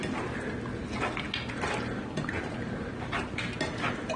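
Hands mixing cubed raw pork coated in egg and soy sauce in a bowl: faint handling of the meat with scattered small clicks, one sharper about a second in.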